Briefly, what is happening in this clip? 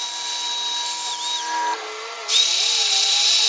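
Neiko corded electric drill spinning a sanding disc against a wooden bowl turning on a lathe, an 80-grit pass to work out tool tear-out: a steady motor whine with a sanding hiss.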